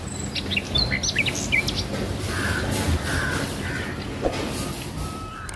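Outdoor ambience: small birds chirping in short, sharp calls, most of them in a quick flurry about half a second in, over a steady low background rumble.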